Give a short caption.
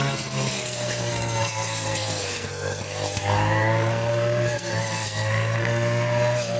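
Backpack brush cutter's small petrol engine running at high speed while cutting grass.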